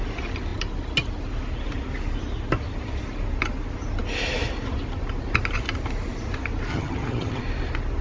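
Scattered light clicks and ticks of a flat-blade screwdriver prying at the plastic retaining tabs of a Harley-Davidson Daymaker LED headlight, with a brief scrape about halfway through. A low steady hum sits underneath.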